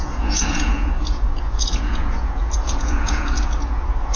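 Small metal parts of a die-cast toy car clicking and tapping irregularly as the baseplate and axle are handled and worked back into place.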